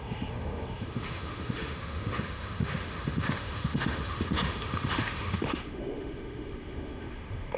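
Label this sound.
horse hooves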